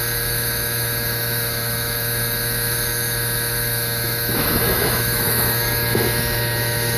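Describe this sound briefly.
Steady electrical hum: a low buzz with a stack of steady overtones that never changes. A few faint soft clicks come through it.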